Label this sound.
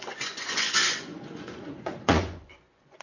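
kitchen utensils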